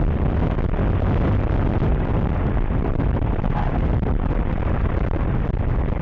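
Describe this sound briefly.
Steady, loud rush of wind and road noise on a camera mounted on a moving motor scooter, with the scooter's engine running beneath it while cruising.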